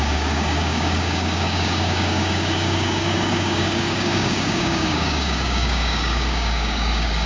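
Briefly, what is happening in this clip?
Claas Jaguar 970 self-propelled forage harvester running under load while chopping maize: a steady, loud engine and cutterhead drone with a low rumble that shifts in pitch, mixed with a truck's engine running alongside.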